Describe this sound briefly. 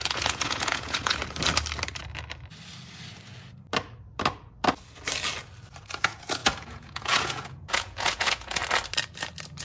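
Sweets packaging crinkling and tearing open, and sweets pouring and clattering into a divided bamboo platter, with many sharp clicks and taps in between. The rustling comes in several long spells, the clicks scattered throughout.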